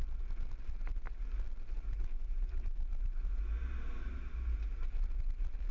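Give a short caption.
Four-wheel-drive vehicle driving off-road and wading creek crossings, heard through a camera mounted outside the vehicle: a steady low rumble of engine, wind and tyres, with scattered knocks and rattles from the rough track and water pushing against the body.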